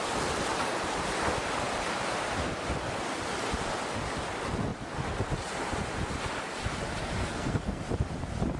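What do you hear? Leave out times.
Wind buffeting the microphone over the steady rush of ocean waves.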